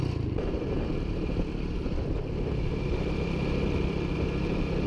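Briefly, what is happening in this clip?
Small motorcycle engine running while riding, heard from the rider's seat.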